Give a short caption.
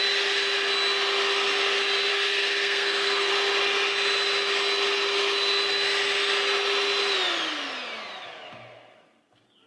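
Electric hand mixer beating eggs and powdered sugar into a foam.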